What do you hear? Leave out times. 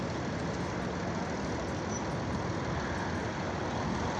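City street traffic: a heavy vehicle's engine running close by over steady road noise.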